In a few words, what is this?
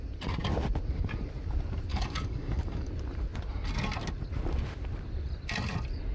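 shovel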